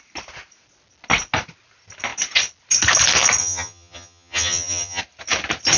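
Short bursts of rustling and scuffling as a cat pounces on and wrestles a feathered rope teaser toy on a bed comforter. The longest and loudest rustle comes about two and a half seconds in.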